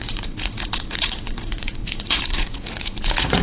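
Foil wrapper of a Yu-Gi-Oh trading card booster pack crinkling and tearing as it is pulled open by hand, a continuous run of irregular crackles.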